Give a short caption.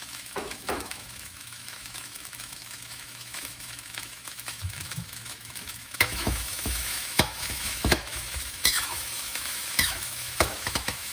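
Egg fried rice with bok choy sizzling in a steel wok.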